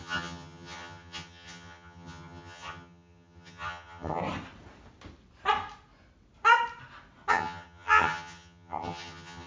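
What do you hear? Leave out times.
Two dogs play-fighting, a boxer–Labrador mix puppy and a cairn terrier–schnauzer mix.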